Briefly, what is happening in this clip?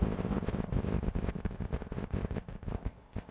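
Aerial firework shells bursting in a rapid, continuous barrage of bangs and crackle.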